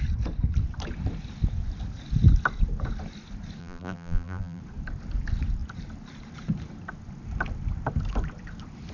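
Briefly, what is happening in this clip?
Small waves slapping against a kayak's hull.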